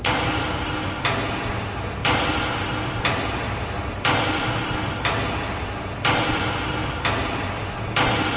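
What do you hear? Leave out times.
Night ambience of crickets chirping steadily.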